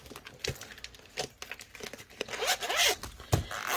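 Light clicks and scrapes of a vinyl zippered binder pouch being handled, a soft thud about three and a half seconds in as it is set on the table, then its zipper starting to be pulled open.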